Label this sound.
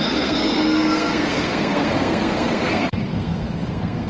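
subway train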